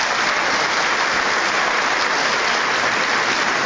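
Applause from the members of a legislative chamber, steady and sustained.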